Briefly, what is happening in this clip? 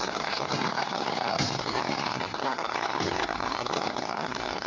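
Aerial fireworks display: a continuous, dense crackle of bursting shells and crackling stars, with many sharp pops layered over it and no let-up.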